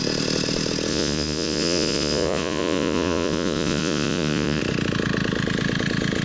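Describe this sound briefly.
Stihl 075AV large two-stroke chainsaw running on the table with no bar or chain fitted. It holds a steady idle and is blipped up to speed several times, each rev climbing sharply and falling back to idle. The running shows the saw starts and idles well.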